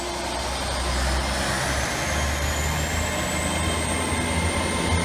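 A train's heavy low rumble, with a thin high whine rising slowly in pitch over a few seconds.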